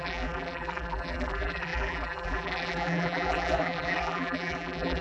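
Thalys high-speed train, a PBKA and a PBA trainset coupled together, passing close at speed: a loud, steady rush of wheels on rails and air along the carriages.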